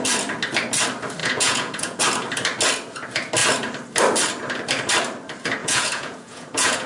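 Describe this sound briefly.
Driver turning a screw into the sheet-metal rear floor flange of a VW bus.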